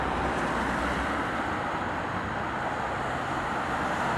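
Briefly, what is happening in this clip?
Steady rumble and hiss of road traffic.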